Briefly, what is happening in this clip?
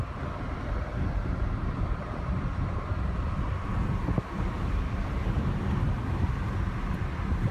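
Steady road and wind noise inside a car driving at speed across a suspension bridge, with air rushing in through an open window.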